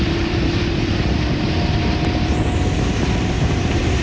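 Small aluminium boat under way: its outboard motor runs steadily with a low hum under loud rushing wind and water noise.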